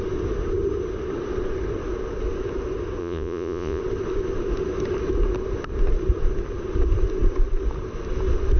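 Whitewater rapids on a creek running high, a steady rushing roar close to the microphone, with a few sharp knocks. From about five seconds in, water splashes over the camera and buffets the microphone in heavy thumps, then the sound cuts off abruptly at the very end.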